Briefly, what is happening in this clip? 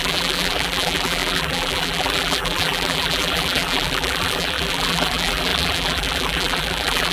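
Steady rainfall, a dense even patter of drops.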